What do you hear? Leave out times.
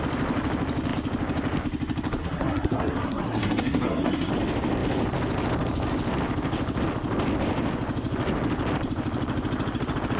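Small petrol engine running steadily at an even speed while under way, with short knocks and rattles here and there.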